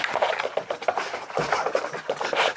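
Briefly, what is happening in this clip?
Staffordshire Bull Terrier panting hard, worked up, with bursts of noise from its movement.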